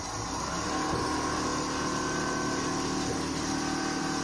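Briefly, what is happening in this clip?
Richpeace CNC template sewing machine speeding up to stitching speed.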